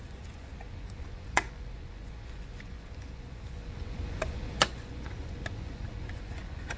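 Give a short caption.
Scattered sharp clicks and light knocks from the metal and plastic armrest hinge mechanism of a Mercedes W221 center console being handled and worked loose.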